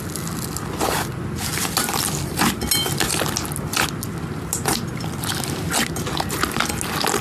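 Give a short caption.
Slime squeezed and pressed flat by hands, giving fast, irregular crackling pops and squishy clicks.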